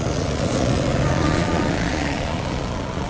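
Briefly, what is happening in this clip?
Heavy lorries driving past one after another: the diesel engine and tyres of a Scania R580 tractor unit going by.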